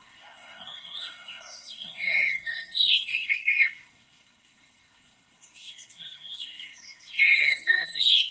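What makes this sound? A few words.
magpie-robin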